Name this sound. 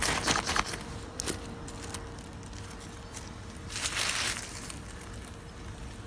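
knife scraping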